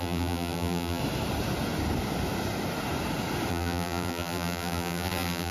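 Sea surf breaking and washing up a sandy beach, a steady rushing noise, with wind rumbling on the microphone.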